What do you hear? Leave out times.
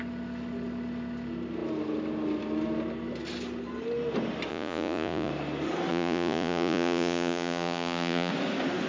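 Tractor diesel engine running under way, its pitch rising and falling as the revs change.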